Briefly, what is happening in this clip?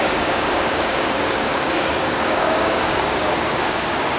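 Steady rushing, water-like noise of a marine aquarium's pumps and filtration circulating water, with a faint steady hum underneath.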